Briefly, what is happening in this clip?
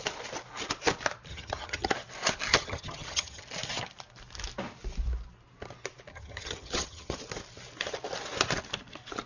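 Foil trading-card packs crinkling and crackling in irregular bursts as they are pulled from Panini Prizm blaster boxes and stacked, with some tearing of the boxes' cardboard.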